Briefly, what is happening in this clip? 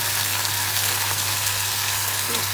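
Chopped onions sizzling in oil in a steel saucepan as they are stirred with a silicone spatula.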